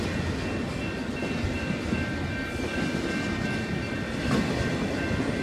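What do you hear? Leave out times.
Double-stack intermodal freight train's wagons rolling steadily past, with a continuous noise of wheels on rail and several steady high-pitched tones over it.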